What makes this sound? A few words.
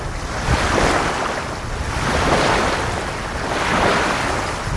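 waves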